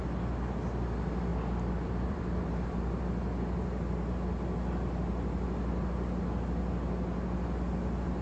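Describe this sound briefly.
Scania N230UD double-decker bus's five-cylinder diesel engine and running noise, heard inside on the upper deck as a steady low drone with no gear change or break.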